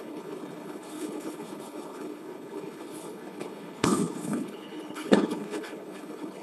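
Ground moong dal flour being sifted through a sieve over a steel bowl: a faint rustle from the shaking, then a handful of sharp metallic knocks, the loudest about four and five seconds in, as the sieve is knocked against the bowl.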